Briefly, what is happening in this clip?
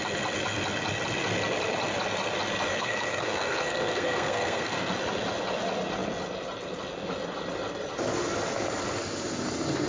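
OO-scale model trains running on the layout track: small electric motors whirring with a rapid fine ticking from wheels and mechanism. The sound rises and falls as the trains pass.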